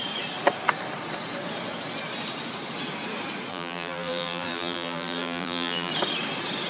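Birds chirping in short, high calls repeated throughout, over a steady background hiss, with two sharp clicks a little under a second in.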